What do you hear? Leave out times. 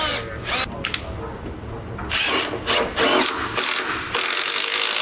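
Cordless drill running against the wooden frames and planking of a boat hull.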